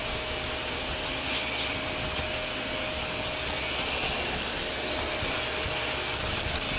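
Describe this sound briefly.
Shark Navigator upright vacuum cleaner running on a hard floor, a steady motor whine with a constant tone, with scattered brief crackles of debris being sucked up.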